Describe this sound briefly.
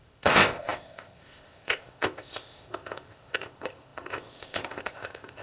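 A 3/4-inch-drive ratchet on the 1 7/16-inch rear axle nut of a Harley-Davidson Softail.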